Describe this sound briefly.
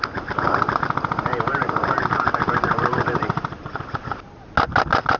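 Airsoft rifles firing on full auto in rapid strings of shots.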